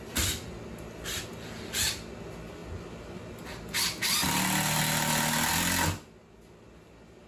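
Cordless drill driving a screw into a wooden block. It gives several short trigger blips to start the screw, then runs steadily for about two seconds as the screw goes home, and stops suddenly.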